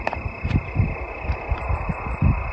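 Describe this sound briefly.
Crickets chirping in a steady, faint night chorus, with soft low rumbles coming and going underneath.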